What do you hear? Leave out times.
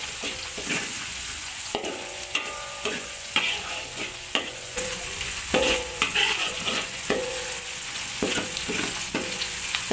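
Crushed garlic sizzling in hot oil in a metal wok.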